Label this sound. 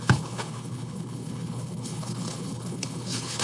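book page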